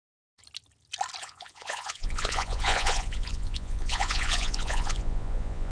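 Shower water trickling and splashing, stopping about four and a half seconds in, over a steady low hum that starts about one and a half seconds in.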